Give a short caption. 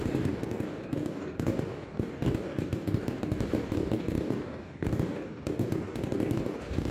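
Fireworks display.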